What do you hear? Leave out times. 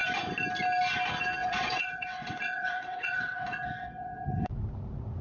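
A hanging bell on a post, rung by pulling its rope.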